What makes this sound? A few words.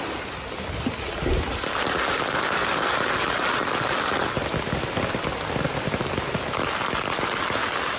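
rain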